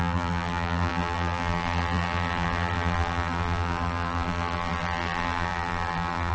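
Steady traffic noise from a busy urban road. A low engine drone is strongest at the start and fades after a second or two.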